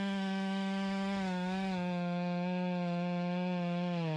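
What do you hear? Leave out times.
Two-stroke chainsaw cutting into an oak trunk, held mostly at high revs.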